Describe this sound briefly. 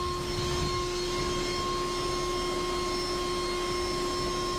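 Makita 36-volt cordless leaf blower, run on two batteries, blowing at full speed: a steady fan whine over rushing air.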